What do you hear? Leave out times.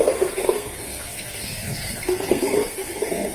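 Bathroom sink tap running, with water splashing irregularly as it is rinsed over the face after a shave.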